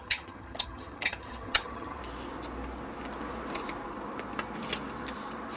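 Origami paper being folded and pressed by hand: several sharp crinkling ticks in the first couple of seconds, then a faint, steady rustle as the fold is pressed down flat.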